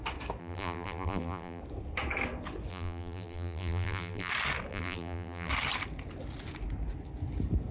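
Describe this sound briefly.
Cat eating wet food from a foil tray: irregular chewing and smacking clicks.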